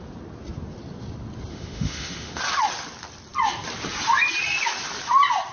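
Buckets of ice water dumped over a person's head, splashing and sloshing from about two seconds in until near the end. Several high-pitched cries from the drenched person come over the splashing.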